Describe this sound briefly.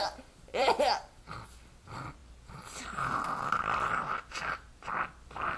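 A person acting sick into a tissue, making short coughs and groans.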